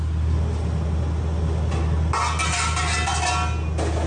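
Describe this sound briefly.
Steady low mechanical hum.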